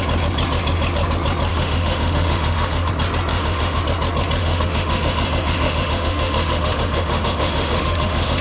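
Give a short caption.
Farm tractor engine running steadily at low speed, heard from the driver's seat, with a strong low hum and an even firing beat.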